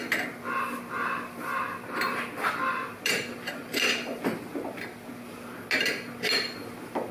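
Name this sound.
gear puller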